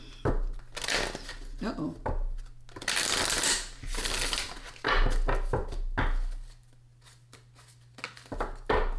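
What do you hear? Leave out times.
Tarot cards being shuffled and handled: a run of crisp clicks and slaps.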